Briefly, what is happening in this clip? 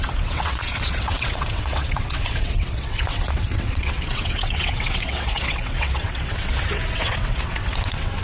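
Shallow muddy water in a hole dug in wet mud, trickling and sloshing, with scattered small wet clicks and splashes.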